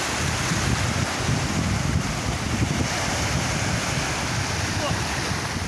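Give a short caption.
Wind buffeting the microphone: a steady, rushing rumble of noise with no pauses.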